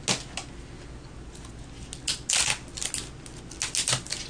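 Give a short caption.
Scattered small clicks and taps of laptop screen parts being handled and pulled apart.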